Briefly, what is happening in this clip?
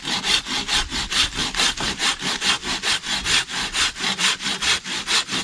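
A small hand saw cutting through a standing tree branch in quick, even back-and-forth strokes, with a few short pauses.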